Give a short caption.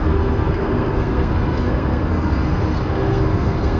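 Steady low rumble of a motor.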